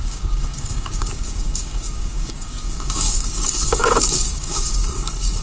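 Footsteps crunching through grass and dry fallen leaves, with short crackles that get busier about halfway through and one louder burst about four seconds in, over a steady low rumble.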